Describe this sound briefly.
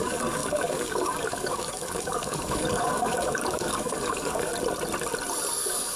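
Scuba diver breathing through a regulator underwater: a short hissing inhale, and two long gurgling rushes of exhaled bubbles.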